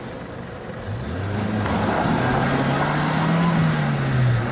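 Compact 4x4 SUV's engine revving as it drives through tall grass: the engine note climbs from about a second in, holds highest around the middle with a rushing noise over it, then drops back near the end.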